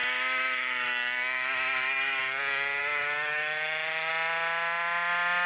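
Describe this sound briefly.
Pair of McCulloch 5.3 ci converted chainsaw two-stroke engines on a racing kart, revving hard.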